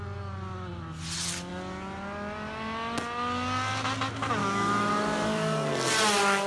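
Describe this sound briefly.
Car engines accelerating hard down the street in several runs, the pitch climbing and dropping back again and again as they shift through the gears, over a steady low engine drone. A few short, sharp noises stand out in between.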